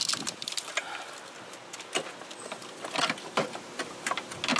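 Plastic wiring-harness connectors and brackets clicking and rattling as they are handled, an irregular run of sharp clicks with a few louder snaps.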